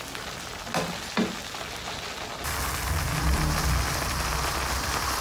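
A metal spatula knocks three times against a metal pan while stirring thick beef stew, the first knock the loudest. About two and a half seconds in, a steady sizzling hiss of the stew simmering begins, with a low hum under it.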